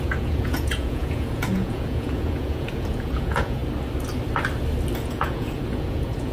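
Metal forks clicking against dinner plates while eating: a few faint, scattered clicks, the clearest three about a second apart in the second half, over a low steady room hum.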